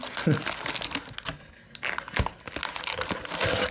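Glossy plastic wrappers of thick Pokémon VS booster packs crinkling and rustling as the stack is slid out of its cardboard box. The crackling is irregular, with a short pause about one and a half seconds in.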